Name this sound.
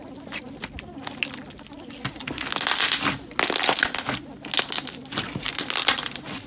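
slime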